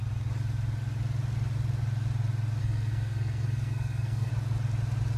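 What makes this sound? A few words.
UTV, dog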